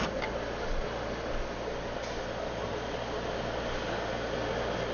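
Steady background hum and hiss of a street-food stall, with a light click at the start and another about two seconds in.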